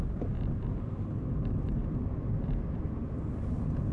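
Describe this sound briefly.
Road noise inside a moving car's cabin: a steady low rumble of engine and tyres, with a few light knocks and clicks.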